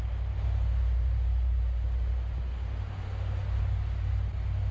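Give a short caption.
1998 Sea Ray 330 Sundancer cruising under way: a steady low rumble of its MerCruiser 454 inboard engines and water along the hull, with wind buffeting the bow-mounted microphone.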